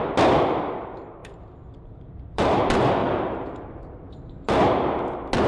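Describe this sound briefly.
Semi-automatic pistol firing, each shot ringing with a long echo off the walls of an indoor range.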